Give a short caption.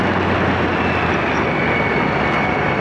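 Heavy wind rush over the camera at road speed, with a motorcycle engine running steadily underneath.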